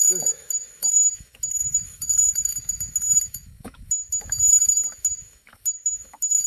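A high, steady whistling tone that keeps starting and stopping, in stretches of about a second with short gaps, over a low rumble.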